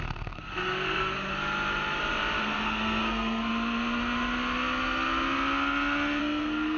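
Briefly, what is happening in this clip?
Honda Hornet four-cylinder motorcycle engine of a Formula Predator's single-seater race car, heard onboard at speed: its pitch climbs under acceleration and drops back at each upshift.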